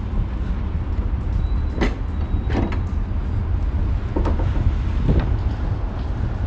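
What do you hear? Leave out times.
Black iron gas pipe and a pipe wrench giving scattered metal knocks, clicks and scrapes as the pipe is turned by hand and threaded into a gas valve. All of it sits over a steady low rumble.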